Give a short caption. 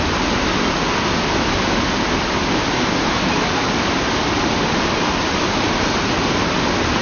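River rapids rushing: a steady wash of white water.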